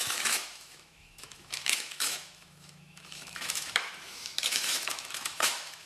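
Tissue paper rustling and crinkling in irregular bursts as it is pulled out of a present and crumpled by hand.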